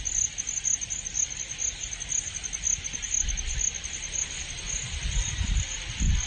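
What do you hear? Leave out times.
Pumpkin chunks, vegetable stems and green chillies sizzling in hot oil in a karahi.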